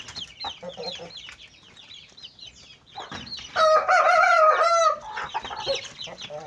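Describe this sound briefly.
Chickens clucking and calling.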